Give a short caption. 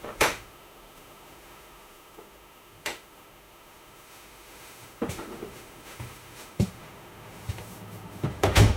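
Doors and fittings of an RV bathroom being handled: a few scattered knocks and clacks.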